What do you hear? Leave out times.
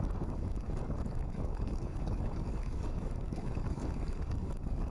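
Cyclocross bike ridden hard over a dirt trail: wind buffets the handlebar-mounted microphone over a steady low rumble of tyres on rough ground.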